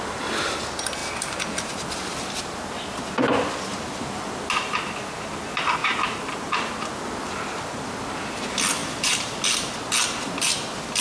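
Ratchet wrench clicking in a run of short even strokes, about two a second, as a fitting is tightened, with a single loud metal knock and a few scattered tool clicks earlier on.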